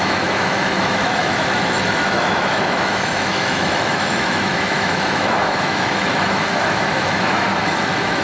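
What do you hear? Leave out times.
Steady industrial machine noise: an even whirring rush with several constant humming tones underneath.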